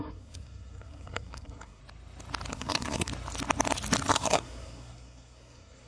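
A brittle white shell cracking and crunching under a slowly rolling car tyre: a few scattered cracks, then a dense run of loud snaps for about two seconds that dies away near the end.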